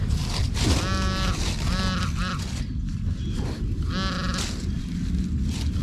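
Nokta Legend metal detector giving five short, buzzy target tones as the coil passes over metal. The longest tone lasts under a second.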